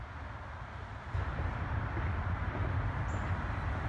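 Steady low rumble of highway traffic from the Georgia 400 overpass, louder from about a second in.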